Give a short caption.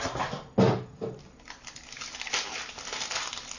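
Card pack wrappers and a cardboard hobby box of hockey cards being handled and opened by hand: stretches of crinkling and tearing, broken up by small clicks and taps of packs and cards being set down.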